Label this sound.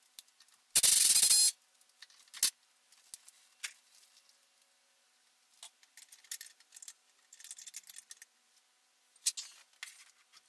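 cordless drill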